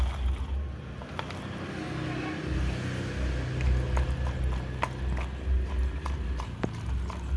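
Scattered light clicks and knocks of a twin-tub washing machine's plastic gearbox housing being handled, over a low rumble.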